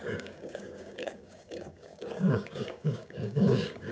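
Pit bull licking a glass bowl close to the microphone: irregular wet licks and slurps mixed with short, low throaty grunts.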